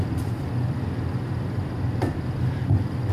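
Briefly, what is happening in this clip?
About half a dozen scattered knocks and thumps.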